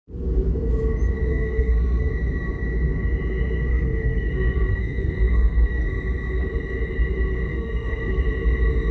Train Tunnel 2
Recorded while on train going through tunnels up in a mountain pass
atmospheric, background-sound, railroad, spooky, train, tunnel